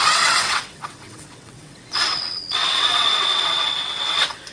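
Cordless electric drill used as a homemade kayak motor, whirring as its trigger is squeezed to spin the drive shaft unloaded, out of the water. A short burst comes first, then a run of about two seconds with a whine that steps down in pitch partway through.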